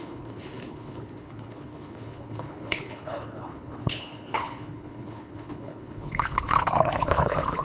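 A few light clicks and taps, then liquid pouring or running for about two and a half seconds before stopping abruptly. A faint steady hum sits underneath.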